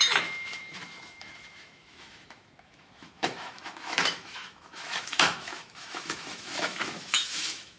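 A sharp knock at the start that rings on briefly as a thin high tone, then a knife slitting the packing tape on a cardboard box and the box being torn open, with scraping and rustling of cardboard and wrapping.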